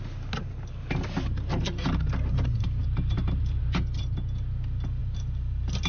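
A used sailboat rigging turnbuckle being screwed by hand onto its threaded fitting, with irregular small metallic clicks and clinks as it turns and threads in. A steady low hum runs underneath.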